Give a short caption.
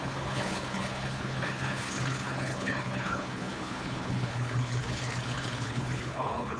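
Diesel engines of several combine harvesters running steadily at a demolition derby, a constant low drone, with crowd voices chattering over it.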